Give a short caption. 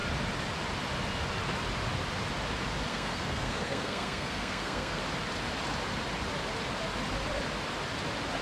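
Heavy rain falling steadily.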